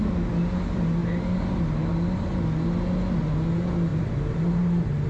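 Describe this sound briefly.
Tractor engine running steadily under load while it drives a sand bedder, heard from inside the cab.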